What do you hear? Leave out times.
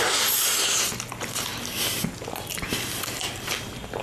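A person chewing a mouthful of fried chicken momos burger, with soft mouth clicks and a light crunch from the fried momos.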